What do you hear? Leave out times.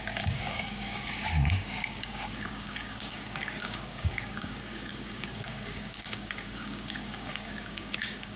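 Maltese dog chewing a slice of dried pig ear: irregular crunching and gnawing clicks.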